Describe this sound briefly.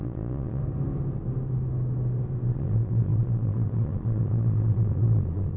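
Hyundai Elantra driving, with a steady engine drone and road noise.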